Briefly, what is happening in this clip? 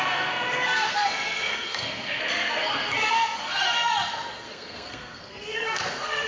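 Sounds of a basketball game in a gymnasium: a basketball dribbled on the hardwood court, with indistinct voices of players, coaches and spectators echoing through the hall.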